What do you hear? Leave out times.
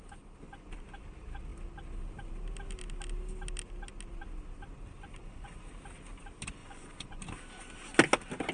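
In-car road and engine noise from a car driving on an open road.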